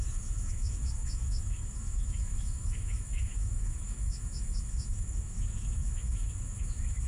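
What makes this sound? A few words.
frogs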